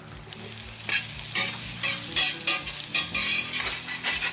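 Spatula scraping and turning diced potatoes and onions in a sizzling Field Company No. 12 cast iron skillet. Scrapes come about twice a second over a steady frying sizzle.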